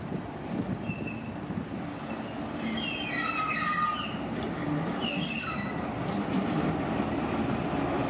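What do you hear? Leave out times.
British Rail Class 14 diesel-hydraulic shunting locomotive running slowly over pointwork, its engine growing louder as it approaches and passes.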